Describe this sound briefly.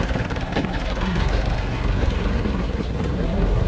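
Heavy machinery running steadily.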